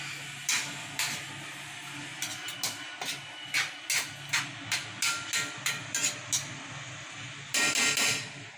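Metal spoon knocking and scraping against a pan while stirring frying diced tofu: a string of sharp taps, about one or two a second, with a quick flurry of clatter near the end.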